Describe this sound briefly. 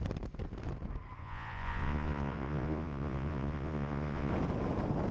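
Subaru WRX's turbocharged flat-four engine revving up under hard acceleration.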